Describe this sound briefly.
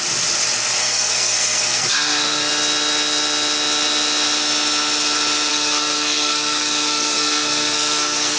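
CNC mill's 3/8-inch two-flute carbide end mill cutting 6061 aluminium at full tool width under coolant, a steady multi-tone machining whine.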